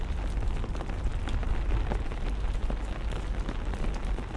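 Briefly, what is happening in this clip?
Rain falling on a wet town street: a steady hiss with scattered sharp drop ticks over a low rumble.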